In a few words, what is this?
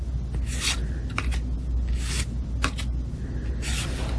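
trading cards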